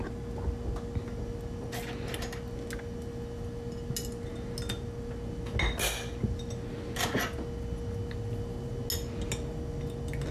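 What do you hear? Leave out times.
Scattered light clinks and knocks of a glass jar and utensils being handled on a wooden cutting board, about a dozen at irregular intervals.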